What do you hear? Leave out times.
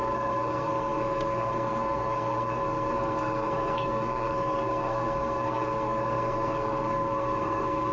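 Egg incubator running with a steady, unchanging hum.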